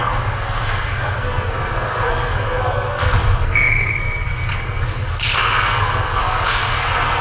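Ice hockey game sound in a rink: a steady low hum under the scrape and clatter of play, with a hard crack a little under three seconds in and a louder bang that rings briefly about five seconds in. A short steady whistle-like tone sounds for about a second between them.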